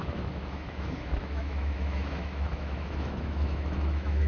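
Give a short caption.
Wind buffeting the microphone on the open top deck of a moving double-decker bus, over the bus's low rumble and passing traffic.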